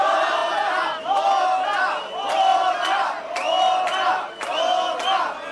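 Concert crowd chanting in unison, the same shouted call repeated about once a second, with sharp claps among the voices.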